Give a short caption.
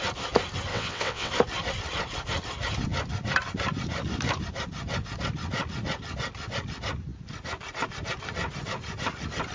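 Hand saw cutting through green bamboo in fast, even back-and-forth strokes.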